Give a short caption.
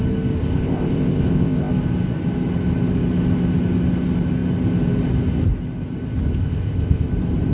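Inside the cabin, the engines and airflow of a Boeing 737-600 make a loud, steady rush with whining tones as it lands.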